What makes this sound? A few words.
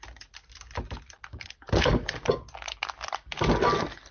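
parchment paper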